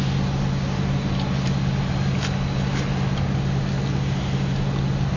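A steady low machine hum holding one constant pitch, with a few faint light clicks over it.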